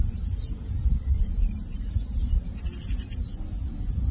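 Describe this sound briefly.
An insect stridulating in meadow grass: a steady, rapidly pulsing high trill that keeps going without a break. Underneath is a low, uneven rumble of wind on the microphone.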